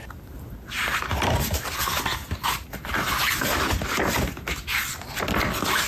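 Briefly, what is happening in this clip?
Paper pages of a small user's manual booklet being turned one after another, a series of faint rustles and flaps.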